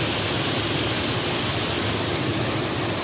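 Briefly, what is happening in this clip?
Waterfall cascading over rock ledges into a pool: a loud, steady rush of water.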